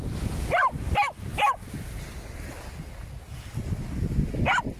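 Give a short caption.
A dog barking in short, high barks that fall in pitch.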